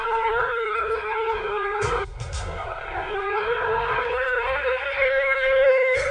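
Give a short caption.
Siren wailing with its pitch sliding slowly down.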